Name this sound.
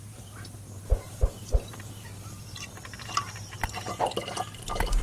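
water pouring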